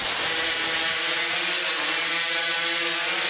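Two modified racing chainsaws (hot saws) with big two-stroke engines, coming up suddenly at the start and running flat out with a steady high engine note as they cut through logs.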